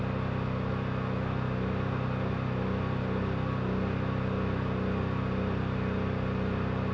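PowerMax XP8500E portable generator running as a steady low drone under heavy load from the battery chargers, starting to struggle as they pull more current.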